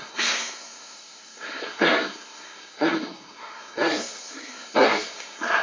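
A man's hard, noisy breathing, short breaths about once a second, as he gets his breath back after a hard piece on an indoor rowing machine.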